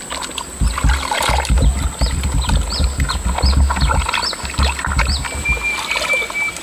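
Hands sloshing and scrubbing a mud-caked plastic toy dump truck under muddy water in a tub, with water splashing and slapping against the tub.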